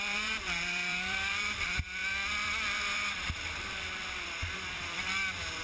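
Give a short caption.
Honda CR80 two-stroke single-cylinder shifter kart engine heard from on board, revving up and down in pitch through the gears and corners, with several brief momentary drops in the engine sound.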